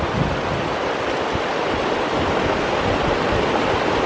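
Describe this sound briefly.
Mountain creek rushing over granite slabs in small cascades.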